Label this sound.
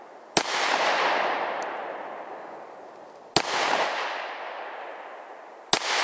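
pistol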